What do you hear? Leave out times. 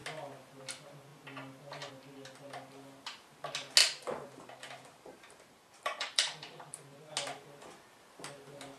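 Hands picking at and handling a new vacuum cleaner's plastic tube and its packaging: irregular clicks, ticks and crinkles, with a few sharper snaps.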